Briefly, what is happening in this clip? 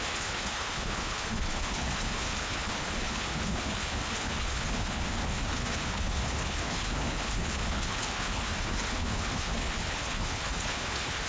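Steady rain falling on grass.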